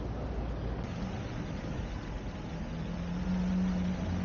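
Steady rush of wind and street traffic noise on the camera, with a low hum swelling about three seconds in.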